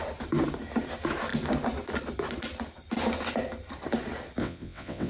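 Plastic tub lid being worked loose by hand, giving a run of light, irregular clicks and taps, with louder snaps about half a second and three seconds in.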